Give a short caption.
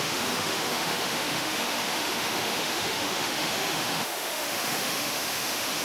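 Tall waterfall dropping from a cliff onto rocks, together with the rocky stream below it: a steady rushing of falling and flowing water.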